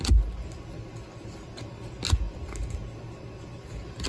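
Donruss Optic basketball trading cards being flicked off a hand-held stack one at a time: two sharp card snaps about two seconds apart.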